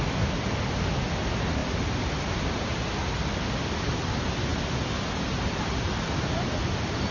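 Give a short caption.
Niagara's Horseshoe Falls pouring over its brink: a loud, unbroken rush of falling water, steady throughout.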